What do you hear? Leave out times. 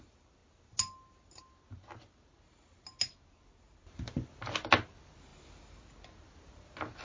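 A ceramic plant pot being handled: scattered quiet knocks and clinks as it is lifted, turned and set down, while a hand works the soil inside it.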